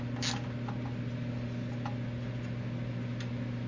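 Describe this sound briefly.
Small hand ratchet clicking in runs of evenly spaced clicks as screws are backed out of the instrument cluster's metal housing, with two long runs and a few scattered clicks later. A steady low electrical hum underneath.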